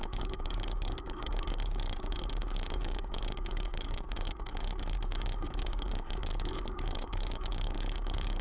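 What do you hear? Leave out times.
Loud, steady rumble and rattle picked up by a handlebar-mounted camera while riding up a gravel track, with wind on the microphone and a scatter of small clicks and knocks from the stones.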